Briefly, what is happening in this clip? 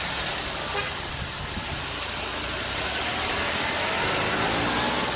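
Motor vehicle noise.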